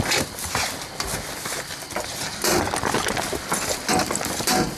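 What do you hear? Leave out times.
Coonhounds being let out of a pickup's dog box and led off on leashes: scattered clinks, thumps and scuffs of paws, collars and leash hardware, with footsteps.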